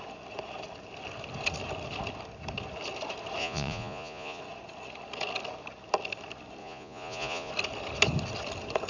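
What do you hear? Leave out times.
Red-legged partridges calling, a caged decoy and a wild bird, in a long run of harsh chattering notes that swell and fade, with a few low rumbles.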